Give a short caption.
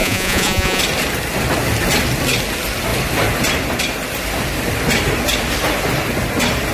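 Automatic snack-bag bundle packaging machine running: a steady mechanical hum and hiss.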